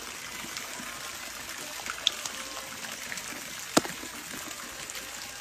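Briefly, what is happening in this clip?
Steady trickling of running water, with a few sharp clicks over it.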